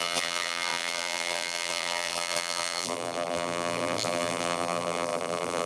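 Benchtop bandsaw blade cutting through the edge of a wooden log slab for about three seconds, trimming off the sapwood, then stopping; the motor hums steadily throughout. A short knock comes about five and a half seconds in.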